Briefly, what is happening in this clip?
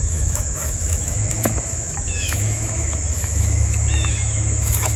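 Steady, high-pitched chorus of insects such as crickets. Scattered light clicks and knocks are heard over it.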